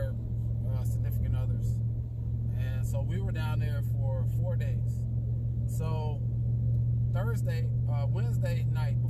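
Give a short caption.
A man talking inside the cabin of a moving pickup truck, over a steady low drone of engine and road noise.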